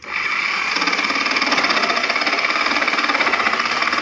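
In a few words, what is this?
jigsaw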